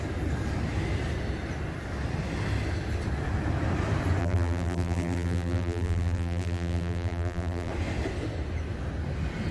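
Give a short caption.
Double-stack intermodal freight train's well cars rolling past: a steady rumble of steel wheels on rail, with repeated clacking as the wheels cross rail joints.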